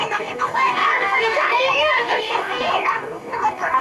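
A crowd of young children shouting and chattering all at once, many high voices overlapping, with a brief dip in loudness a little after three seconds.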